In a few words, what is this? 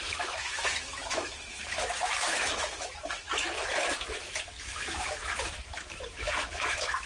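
water splashing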